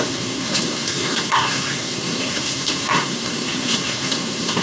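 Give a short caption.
Yorkshire terrier puppy gnawing on a bone: faint, irregular clicks of teeth on the bone.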